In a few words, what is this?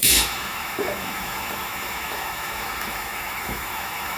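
pop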